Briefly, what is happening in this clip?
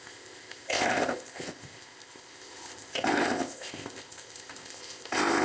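Plastic squeeze bottle of ketchup squirting into a pan.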